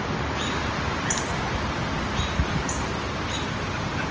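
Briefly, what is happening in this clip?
Small birds chirping now and then, about ten short high chirps, over a faint steady outdoor hiss.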